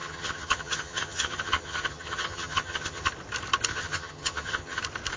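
Typing: a quick, irregular run of key clicks, several a second.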